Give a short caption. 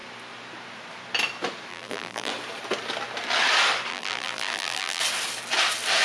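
Dry ditalini pasta being poured from a container into a pot of soup, rattling.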